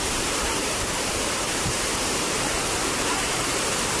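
Fast, turbulent floodwater rushing and churning past bridge piers: a steady, even rush of water.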